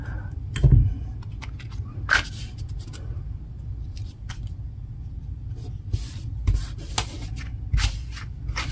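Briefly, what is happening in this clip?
Cardstock pieces being handled and glued by hand: scattered paper rustles, small scrapes and clicks.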